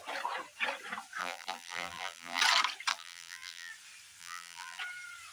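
Standing rainwater splashing and sloshing in a shallow puddle on a flat roof: a quick, irregular run of splashes, with one louder splash about two and a half seconds in, then quieter.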